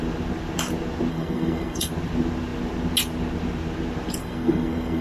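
Eating sounds from ice cream being spooned out of a small paper cup: four short, sharp clicks of spoon and mouth, the third the loudest, over a low steady hum.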